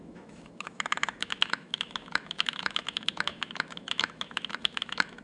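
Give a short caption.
Steady, fast typing on a gasket-mount 60% custom mechanical keyboard with lubed, filmed Konpeitou switches on a leaf-spring polycarbonate plate and double-shot ABS keycaps: a dense run of keystrokes.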